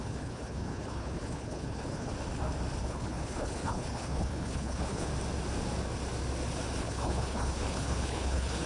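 Steady low rumble of boat engines mixed with wind on the microphone and the wash of waves, growing slightly louder.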